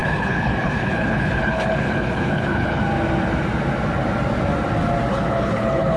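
Inside an E531 series electric train: the Hitachi IGBT-VVVF inverter and traction motors whine in several steady tones, slowly falling in pitch, over a steady rumble of wheels on rail as the train slows into a station.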